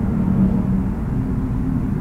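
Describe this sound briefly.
Low steady hum of room tone, with a few faint clicks.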